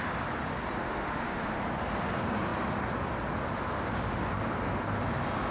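Steady road traffic noise: an even rush of cars and tyres with no single vehicle standing out.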